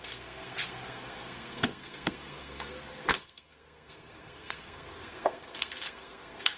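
Sharp clicks and knocks of a hand working a 1995 Mercedes-Benz S 320's door handle and bodywork. They come one at a time, the loudest just before the middle.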